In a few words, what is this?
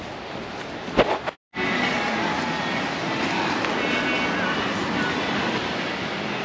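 surf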